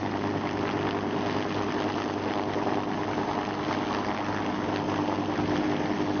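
Bell AH-1 Super Cobra-family attack helicopter hovering low, its rotor and twin turboshaft engines giving a steady, even sound with a held low tone.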